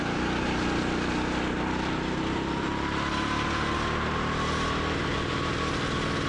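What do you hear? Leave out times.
A go-kart engine runs continuously under load, its pitch falling and rising as the kart slows for corners and accelerates out of them.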